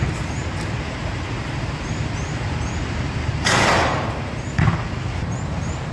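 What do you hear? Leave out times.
A basketball bouncing on an outdoor concrete court in sharp, separate thumps, with three louder crashes spread through as shots hit the hoop. A steady low rumble runs underneath.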